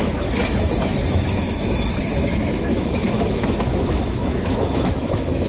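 Narrow-gauge railway carriages rolling past: a steady low rumble of wheels on the track with a few faint clicks.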